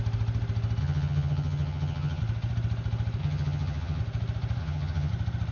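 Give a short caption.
Yamaha FZ150i single-cylinder four-stroke engine, freshly overhauled with a 63 mm big-bore block and an NLK Superhead, idling steadily with a fast, even exhaust pulse.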